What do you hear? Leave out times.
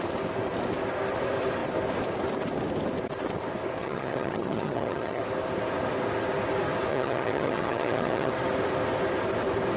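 Steady engine drone with a constant multi-tone hum under a rushing noise, running evenly without change.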